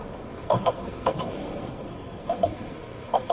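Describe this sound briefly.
Computer mouse button clicking.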